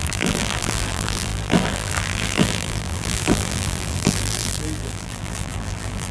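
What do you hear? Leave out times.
Dead wood cracking and snapping as fallen branches are broken and trampled.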